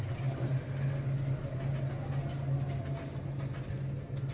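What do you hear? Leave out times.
Steady low droning hum and rumble aboard a tanker pitching through a storm sea, the ship's machinery running under a wash of wind and waves.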